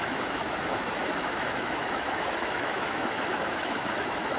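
A shallow stream rushing over rocks, a steady even rush of water with no pauses or distinct splashes.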